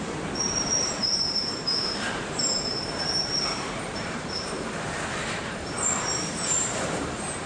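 Reading Northern freight train of boxcars rolling past: a steady rumble of steel wheels on rail, with high-pitched wheel squeals that come and go, most in the first half and again a little later.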